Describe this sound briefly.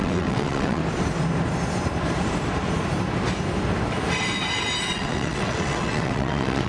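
Loaded autorack freight cars rolling past at close range: a steady rumble and clatter of wheels on rail.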